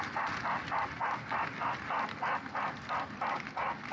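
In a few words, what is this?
model train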